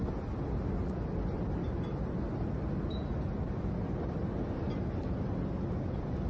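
Strong storm wind rumbling and buffeting on the microphone: a loud, steady, deep rush.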